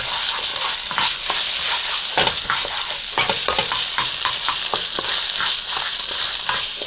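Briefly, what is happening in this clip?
Beaten egg sizzling in hot oil in a nonstick pan, with a wooden spatula scraping and tapping the pan as the egg is scrambled.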